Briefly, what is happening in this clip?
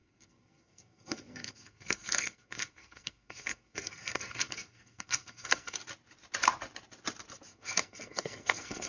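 Cardboard packaging being handled inside the box.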